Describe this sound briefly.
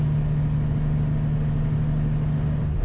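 Mack truck's diesel engine running at a steady speed.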